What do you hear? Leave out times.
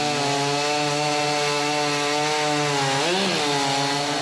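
Two competition stock-saw chainsaws running at full throttle while cutting a log side by side.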